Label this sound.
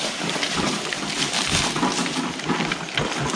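rustling leaves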